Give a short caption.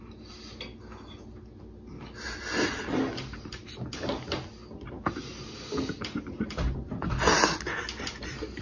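A man breathing hard and wheezing through his nose and mouth as he struggles to get down a mouthful of a revolting jello pie.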